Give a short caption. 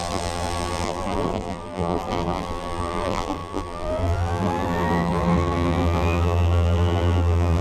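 Automated side-loader garbage truck running, its diesel rumbling under a steady hydraulic whine, with many metal knocks and rattles from the arm and hopper.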